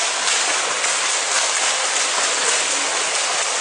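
Swimmers' arm strokes and kicks splashing in a swimming pool: a steady, irregular splashing of water.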